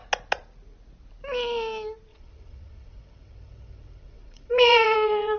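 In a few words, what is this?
cat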